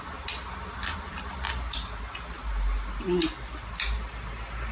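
A person chewing food, with about ten scattered sharp mouth clicks and smacks and a short hummed sound about three seconds in, over a steady low hum.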